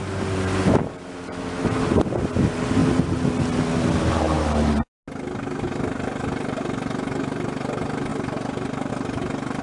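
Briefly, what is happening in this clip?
Vintage outboard motor running.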